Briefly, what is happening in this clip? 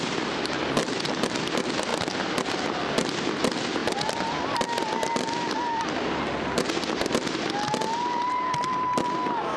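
Fireworks display: a dense, continuous barrage of bangs and crackling from bursting shells.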